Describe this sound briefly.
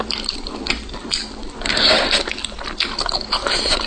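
Close-miked biting and chewing of a braised pig's trotter, with many short clicks and smacks of the mouth working the skin and meat.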